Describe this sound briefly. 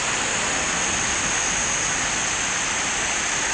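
Water pouring over a low two-step weir in a small river: a steady, even rushing splash.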